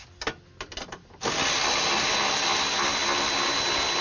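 A few sharp clicks of the socket going onto the bolt, then about a second and a half in a cordless power tool fitted with a 14 mm socket starts up and runs steadily with a high whine, backing out a seat-mount bolt.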